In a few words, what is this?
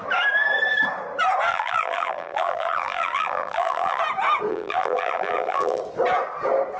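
dog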